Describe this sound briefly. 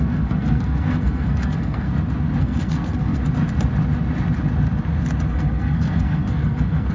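A dwarf hamster nibbling a cabbage leaf: faint, crisp chewing clicks over a steady low rumble.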